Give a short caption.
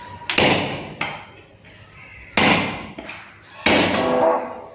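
Meat cleaver chopping through a cow's trotter on a wooden chopping block.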